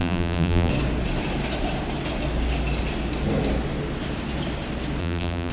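Many small lamp units of a floor light installation clicking irregularly as they switch on and off, several clicks a second, over a low steady hum.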